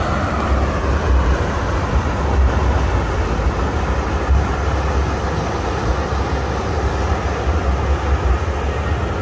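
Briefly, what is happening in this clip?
Inland motor cargo barge passing on the river, its engine a low steady drone under an uneven low rumble.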